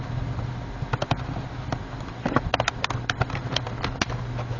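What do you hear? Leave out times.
Plastic memory-compartment cover being fitted onto a laptop's underside.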